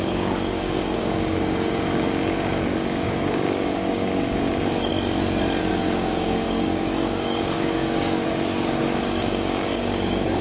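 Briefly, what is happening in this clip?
Small Yamaha outboard motor on an inflatable bumper boat running steadily under way, with the motors of other bumper boats nearby.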